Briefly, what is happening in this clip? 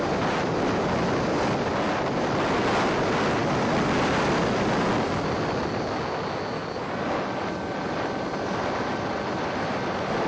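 EasyStar electric model plane in flight.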